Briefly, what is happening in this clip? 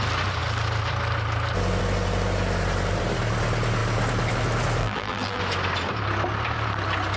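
Case 580K backhoe loader's diesel engine running steadily as the loader bucket dumps and scoops gravel and dirt.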